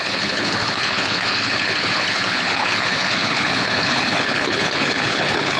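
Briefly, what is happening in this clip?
Hornby 0-6-0 model locomotives pulling a rake of wagons around the track: a steady rattling whir with fine clicking of wheels over the rail joints, swelling and fading a little as the train passes.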